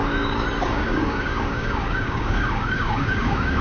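Emergency vehicle siren in a fast yelp, its pitch sweeping up and down about three times a second.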